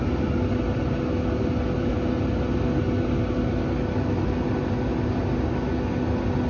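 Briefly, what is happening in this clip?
Airpol 37 rotary screw air compressor running steadily, an even loud hum with a constant low tone, while the line pressure holds at about 5.8 to 5.9 bar.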